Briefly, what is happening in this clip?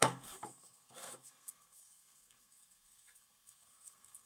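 Cloth rubbing and wiping on a sewing machine's plastic handwheel as it is cleaned, with faint scratching throughout. A few sharp knocks come through.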